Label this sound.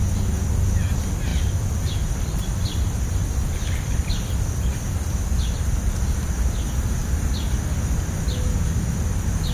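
sparrow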